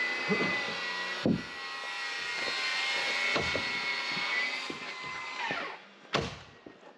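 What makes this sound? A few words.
power tool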